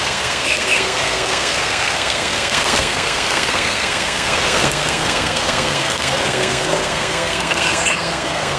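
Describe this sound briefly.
Steady outdoor hiss, even and unbroken.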